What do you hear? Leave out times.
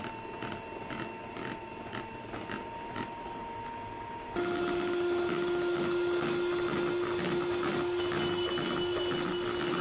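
Philips electric hand mixer running, its beaters whipping cream in a plastic bowl.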